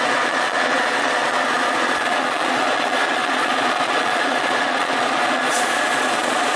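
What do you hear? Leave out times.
Metra EMD F40PH diesel locomotive running at a steady, high engine speed with a loud, even drone and whine, the way these units run to supply head-end power to the passenger cars. A few brief high hisses break in now and then.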